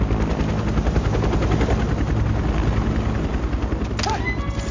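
Helicopter rotor beating steadily overhead, with one sharp crack about four seconds in.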